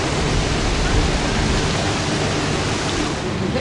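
Steady rush of fountain water splashing into its basin, with faint voices behind it near the end.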